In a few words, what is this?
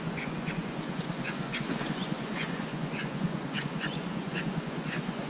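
duck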